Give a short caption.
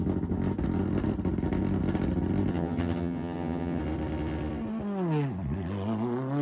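Rally2 cars' 1.6-litre turbocharged four-cylinder engines at a stage start.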